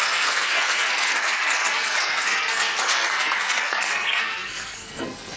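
Audience applauding, a dense clapping of many hands that dies down about four and a half seconds in.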